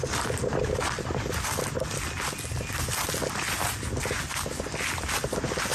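Footsteps through grass and brush: a steady run of soft, irregular crunches as a person walks.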